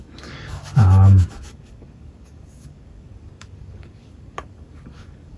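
A few short, sharp clicks from the buttons of a small handheld plastic remote control being pressed, over light rubbing of the remote in the hand.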